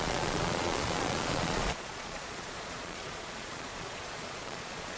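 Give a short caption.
Mountain stream rushing and splashing over boulders in a steady rush of water.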